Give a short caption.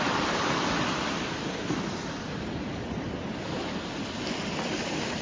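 Small sea waves washing onto the shore.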